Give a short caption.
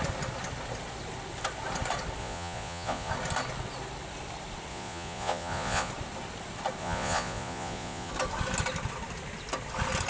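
Small petrol engine of a Koshin portable water pump idling steadily just after starting, held at low throttle, with irregular sharp clicks and knocks over the hum.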